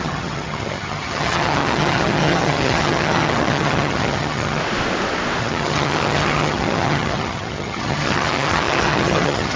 Sound effects > Natural elements and explosions
250816 034008 PH Sea waves VS concrete terrace
Sea waves versus concrete terrace. I made this recording early in the morning, from the window of a transient house located in Wawa, on Tingloy island, in Batangas province, Philippines. One can hear the sea waves lapping, hitting and splashing on the concrete terrace of the house in the night. Recorded in August 2025 with a Zoom H5studio (built-in XY microphones). Fade in/out applied in Audacity.